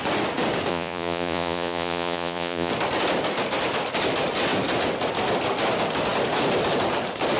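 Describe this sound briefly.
Firecracker battery (batteria) going off.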